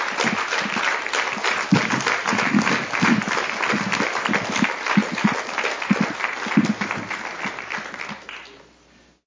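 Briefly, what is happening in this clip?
Audience applauding steadily.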